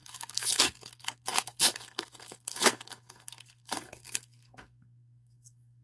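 Foil wrapper of a Pokémon trading-card booster pack being torn open and crinkled as the cards are slid out: a run of sharp crackling rustles that stops about four and a half seconds in.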